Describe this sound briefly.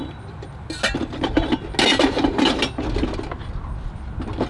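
Camping gear being packed away by hand.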